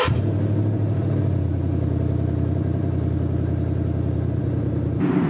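Muffler-deleted 2016 Ford Mustang GT's 5.0 Coyote V8, just started, idling with a steady deep rumble after a short burst of noise at the very start. It is throaty but not super loud, since the resonators are still in place. The tone shifts about four and a half seconds in.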